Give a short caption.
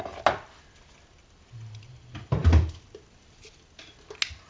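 Clicks and knocks of a plastic embossing-powder box being handled and shut and a small tile being set down.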